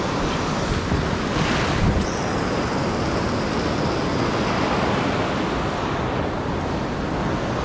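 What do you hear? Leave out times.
Ocean surf breaking and washing up the beach in a steady roar that swells a couple of times, with wind rumbling on the microphone.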